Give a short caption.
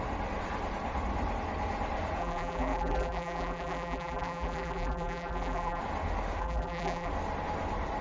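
Vande Bharat Express electric multiple-unit train running at speed, heard inside the driver's cab: a steady low rumble with occasional single clicks from the wheels over rail joints.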